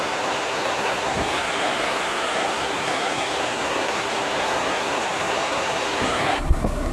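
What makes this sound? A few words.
rapids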